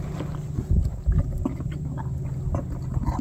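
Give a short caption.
A half-Arabian, half-Tennessee Walker filly foal slurping and chewing wet feed from a plastic bucket: a steady run of irregular wet smacks and mouth clicks.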